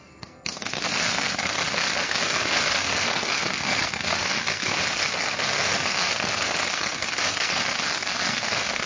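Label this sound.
firework fountain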